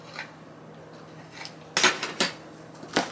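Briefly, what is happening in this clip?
Kitchen knife cutting a rope of gnocchi dough, its blade tapping lightly on the countertop a few times.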